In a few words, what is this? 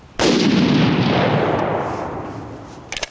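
rifle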